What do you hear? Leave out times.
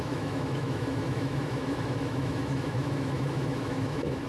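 Flour-coated chicken pieces frying in shallow oil in a wok, under a steady low mechanical hum.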